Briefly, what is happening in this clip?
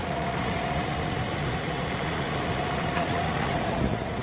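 Terex TC16 mini excavator's small diesel engine running steadily, with a thin wavering whine from the hydraulics that comes and goes as the boom, arm and bucket are worked.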